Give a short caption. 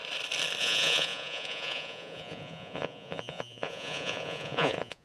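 Carbon arc from a graphite gouging rod on an arc welder, crackling and hissing steadily as it melts rock.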